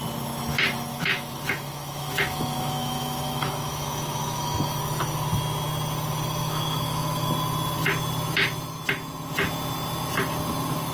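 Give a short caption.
Scattered sharp knocks of a kitchen knife and produce against a wooden cutting board, coming in small clusters of two or three, over a steady low hum.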